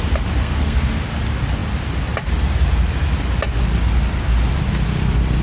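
A knife cutting green mango on a wooden cutting board, a few light taps of the blade against the board, under a steady low rumbling background noise.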